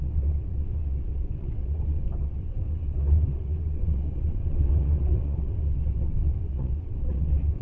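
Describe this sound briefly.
Train running at speed, heard on board: a steady low rumble of the wheels on the rails.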